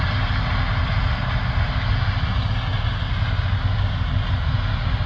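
John Deere S680 combine harvesting corn alongside a tractor and grain cart: a steady machinery drone with a strong low engine rumble.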